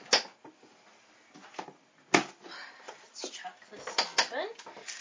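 Small plastic containers and diamond painting drills being handled on a tabletop during kitting up: irregular clicks, clinks and rattles, with one sharp click about two and a half seconds in.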